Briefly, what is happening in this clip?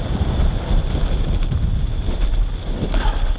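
Wind buffeting the microphone over the rumble of a downhill mountain bike's tyres on a dirt trail at speed, with a few sharp knocks.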